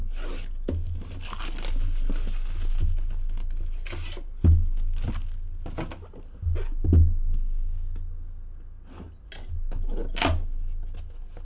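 Clear plastic wrap being torn and crinkled off sealed trading-card boxes, with scattered handling clicks and knocks and one sharp snap about ten seconds in. A steady low electrical hum runs underneath.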